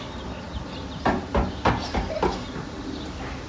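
A quick run of about five light taps on concrete over about a second, with faint bird chirps behind.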